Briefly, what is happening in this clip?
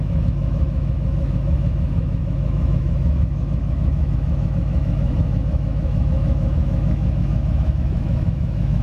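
A 1969 Ford Bronco's 351 V8 idling steadily through its Flowmaster dual exhaust, a low, even rumble.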